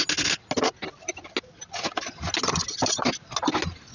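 Small metal clinks and taps as an alternator is reassembled by hand: parts and a tool knocking against the housing in quick, irregular clusters, busiest at the start and again in the second half.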